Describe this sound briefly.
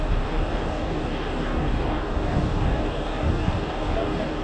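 Heavy diesel engine of a Peterbilt 389X rotator wrecker running steadily while the rotator's hydraulics lift a trailer.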